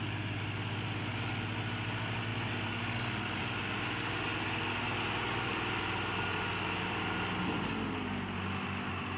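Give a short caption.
Diesel tractor engines working hard under load.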